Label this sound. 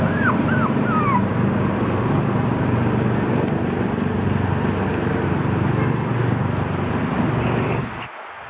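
puppy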